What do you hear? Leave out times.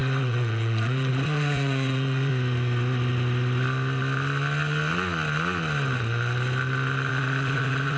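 Small mini moto race motorcycle engine running hard and continuously.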